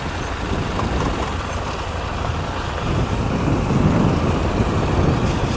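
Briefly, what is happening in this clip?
KTM 890 Adventure R parallel-twin engine running as the bike rides a rough gravel track.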